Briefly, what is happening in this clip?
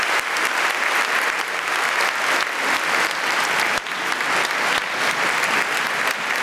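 Large audience applauding, loud and dense, breaking out suddenly and going on without letup.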